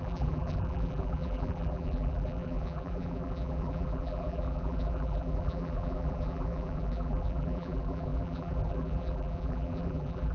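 Steady low rumble of a Mercedes-Benz OH 1626 coach's diesel engine and tyres at cruising speed, heard inside the cabin, with a faint regular ticking about twice a second.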